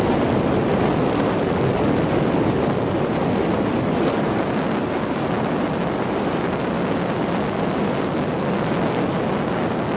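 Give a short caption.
A moving car's wind and road noise, taken with the camera held out the open side window on an unpaved road: a loud, steady rush of wind over the microphone mixed with tyre noise.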